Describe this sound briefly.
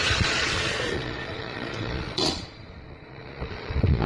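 Marinated pork chops sizzling in hot oil in a frying pan.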